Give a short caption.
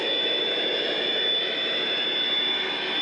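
O scale model train running on its track, heard from a car riding in the train.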